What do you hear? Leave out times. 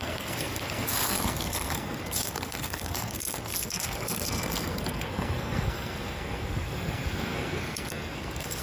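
Loose piled seashells clicking and clattering as they are disturbed, in several short clusters of sharp clicks, over a steady low background rumble.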